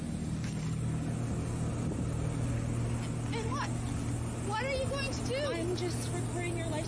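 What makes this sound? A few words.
car engine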